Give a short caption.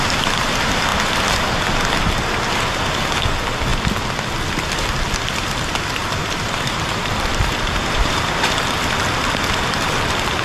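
Steady rain falling in woodland: a constant hiss with scattered sharper drop ticks throughout.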